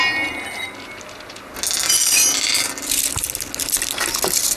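A steel bar gives a sharp metallic ping that rings out for about a second. Around two seconds in comes a brief hiss, followed by a run of quick clicks and crackles.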